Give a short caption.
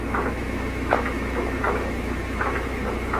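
Baby swing's mechanism ticking steadily as it swings.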